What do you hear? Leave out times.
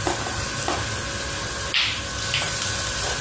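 Chopped capsicum and onion frying in oil in an aluminium kadai, stirred with a wooden spatula that scrapes and knocks against the pan now and then.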